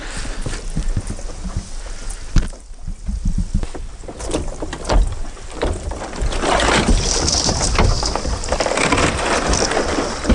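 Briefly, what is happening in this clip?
A canoe being hauled out of the lake onto a wooden dock: the hull knocks and scrapes against the boards, with water splashing and dripping off it.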